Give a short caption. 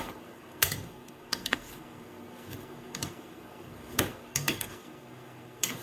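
A fork clicking and scraping against a bowl at irregular moments, a dozen or so sharp knocks, as sweet potato strips are tossed and coated in thick batter.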